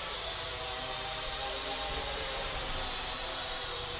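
Small RC VTOL aircraft's electric motors and propellers whining steadily as it hovers, the pitch lifting briefly about halfway through.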